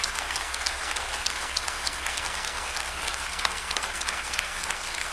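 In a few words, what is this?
applause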